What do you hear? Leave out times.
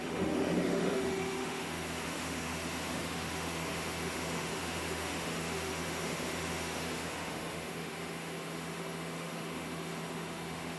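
Mazak Quick Turn Nexus 200 CNC lathe running under power, its spindle turning at about 1470 RPM: a steady machine hum made of several steady tones.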